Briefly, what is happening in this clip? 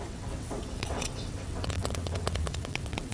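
Fingers tapping and scratching on seashells and small beach trinkets.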